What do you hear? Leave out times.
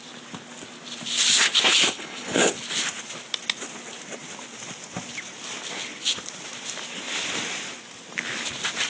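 A horse trotting on a lunge line, its hooves falling on sand arena footing, with a few sharper knocks scattered through.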